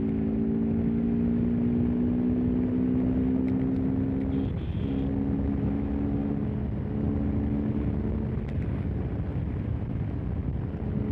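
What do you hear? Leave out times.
Bajaj Pulsar RS200 single-cylinder engine running at road speed under heavy wind rush on the microphone.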